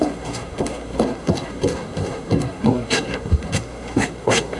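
Kitchen knife chopping raw herring fillets into thin strips on a plastic cutting board: a string of irregular knocks, about three a second.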